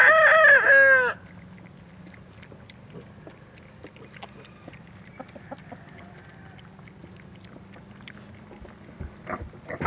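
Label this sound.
rooster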